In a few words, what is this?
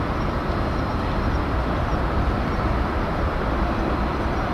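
ambient noise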